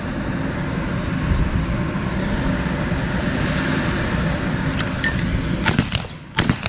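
Two 20-gauge shotgun shots fired at starlings in quick succession, about two-thirds of a second apart, a few seconds in; the first is the louder.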